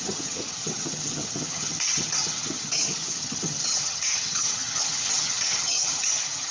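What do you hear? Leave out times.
A long metal spoon scraping and stirring chopped onion and tomato around a metal kadai, over a steady sizzle of hot oil.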